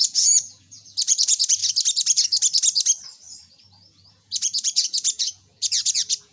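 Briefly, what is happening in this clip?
Sogok ontong songbird singing.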